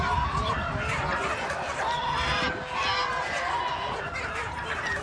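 Recorded chicken cries played over a truck's loudspeaker: many overlapping squawks and clucks, one after another, over a low rumble.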